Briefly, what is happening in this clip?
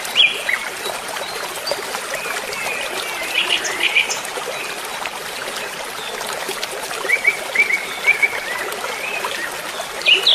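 Water pouring out of a culvert pipe into a channel, a steady rushing wash.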